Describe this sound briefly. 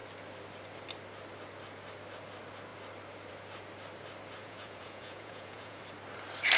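Coloured pencil shading softly on paper.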